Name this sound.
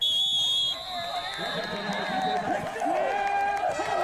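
referee whistle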